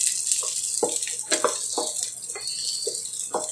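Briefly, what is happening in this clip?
Oil sizzling in a wok as ingredients are sautéed, with many short clicks and pops from the spatula and spitting oil.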